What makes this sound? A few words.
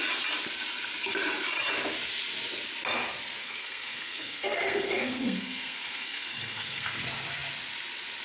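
stirring food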